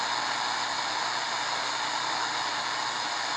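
Shortwave static hissing steadily from the Tecsun R-9700DX portable radio's speaker, with no station coming through.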